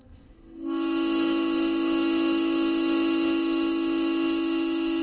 bonifazius, bürknerstr. - Mundharmonika
Mundharmonika / mouth organ